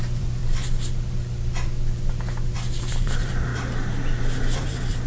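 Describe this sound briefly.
Paintbrush loaded with acrylic gouache brushing and dabbing on sketchbook paper and a paper palette: soft scratchy strokes.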